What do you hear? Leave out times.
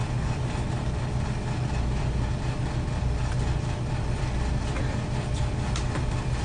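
Steady low hum with a few scattered light knocks and taps: crutch tips and footsteps on wooden practice stairs and a hard floor.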